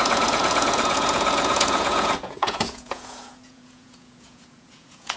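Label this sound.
sewing machine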